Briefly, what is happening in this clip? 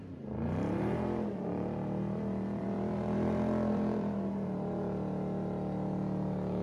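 Dodge Charger doing a burnout, its engine held at high revs with the rear tyres spinning.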